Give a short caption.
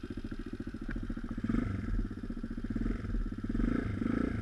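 Pit bike's 160cc YX single-cylinder four-stroke engine idling steadily.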